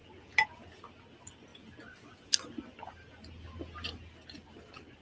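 A person quietly chewing a mouthful of food close to the microphone, with a few soft mouth clicks and smacks, the sharpest about two and a half seconds in.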